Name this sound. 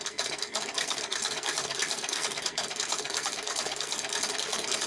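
sewing machine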